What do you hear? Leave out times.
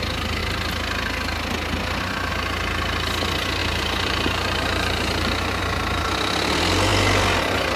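ROPA Maus 5 sugar beet cleaning loader at work: its diesel engine drones steadily.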